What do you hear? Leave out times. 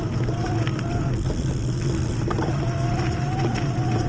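Mountain bike with knobbly tyres rolling over a frozen dirt trail.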